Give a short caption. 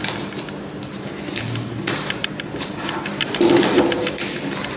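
A sheet of paper being bent and creased by hand, rustling and crinkling in short, irregular bursts, with occasional light taps.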